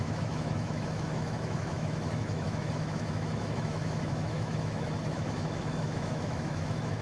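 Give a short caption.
A heavy engine idling steadily with a loud, constant low hum.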